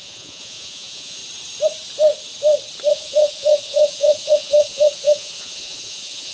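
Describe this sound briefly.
White-eared brown dove calling.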